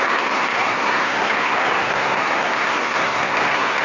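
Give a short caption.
A concert-hall audience applauding steadily, a dense even clapping.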